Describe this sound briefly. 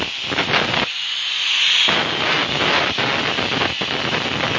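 Handheld angle grinder grinding a steel knife blade cut from a motorcycle brake disc, its motor whining steadily under the rasp of the disc on the metal.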